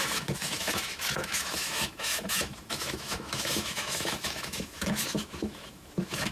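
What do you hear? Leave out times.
Printed craft paper rustling and crinkling as it is handled and bent along scored folds, with a string of small crackles and clicks.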